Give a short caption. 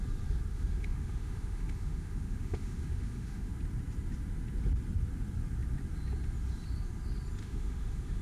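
A 1968 Triumph GT6's straight-six engine running steadily at idle, heard close up with the bonnet open as an even low rumble.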